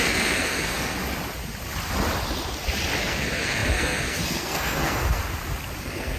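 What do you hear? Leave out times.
Sea waves breaking and washing up a sandy beach.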